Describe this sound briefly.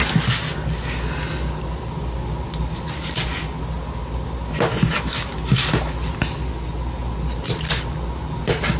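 Paper handling: planner stickers being peeled off their backing sheet and pressed onto a paper planner page, in irregular short crackles and clicks.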